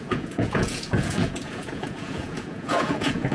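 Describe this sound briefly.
Irregular knocks, clunks and rustling as objects are handled and put away during cleaning inside a small camper trailer.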